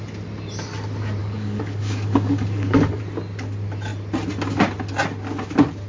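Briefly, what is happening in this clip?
Handling noise as a plastic pressure-washer body is lifted and pulled about in its cardboard box.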